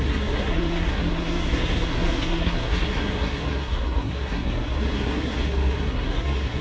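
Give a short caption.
Norfolk Southern train rolling past with a steady, loud rumble of wheels on rail.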